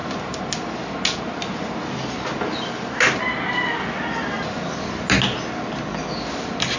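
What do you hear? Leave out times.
Laptop, tablet and small accessories being set down and handled on a desk.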